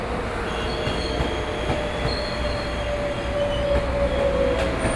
Zuoying Station, Kaohsiung City - Walking in the station
Walking in the station, Hot weather, Traffic Sound, Take the elevator, Entering the station hall, Toward the station platform
Zuoying District, Kaohsiung City, Taiwan, 15 May, ~13:00